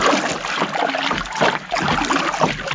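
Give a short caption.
Lake water splashing and lapping against a plastic kayak's hull as it moves through small waves.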